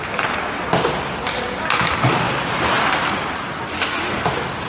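Ice hockey play on a rink: about five sharp knocks from sticks, puck and boards over the steady scrape of skates on the ice.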